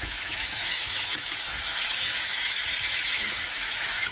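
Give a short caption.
Chicken pieces and halved garlic cloves frying in oil in a casserole, a steady sizzle, with a few sharp clicks along the way.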